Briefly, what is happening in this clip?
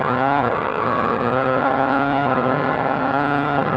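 Onboard sound of the McLaren MP4/15's Mercedes-Benz V10 Formula 1 engine.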